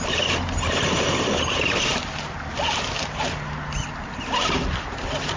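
Remo Hobby 1093-ST 1/10-scale RC crawler's electric motor and gears whirring in spurts as it crawls over rock, with dry leaves crunching under its tires and a few light knocks.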